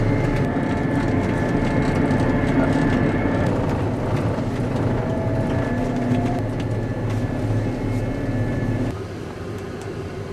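Combine harvester's engine and drivetrain running steadily as heard inside the cab while travelling on the road: a loud drone with a deep rumble and steady whining tones. About nine seconds in the deep rumble drops away suddenly and the sound gets quieter.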